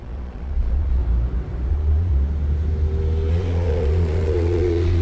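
A motor vehicle running nearby: a low engine rumble grows louder about two seconds in, and an engine tone comes in around the middle and dips slightly in pitch toward the end, as of a vehicle passing.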